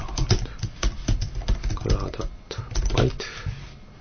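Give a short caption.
Computer keyboard typing.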